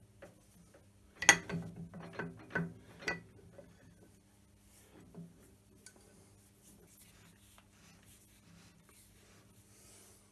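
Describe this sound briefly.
Heavy milling head attachment being slid by hand onto the steel overarm support rods of a Schaublin SV52 milling machine: metal-on-metal clanks and knocks.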